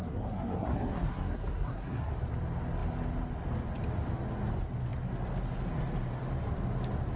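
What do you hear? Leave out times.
Steady low rumble of a car's engine and tyres on the road, heard from inside the moving car's cabin.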